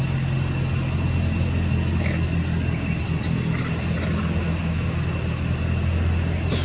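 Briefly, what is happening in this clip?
Steady low hum of a running engine.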